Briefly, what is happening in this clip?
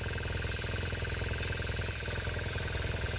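Arctic Cat ZR 120 youth snowmobile, converted from chain to cogged-belt drive, running under way with a steady small-engine note.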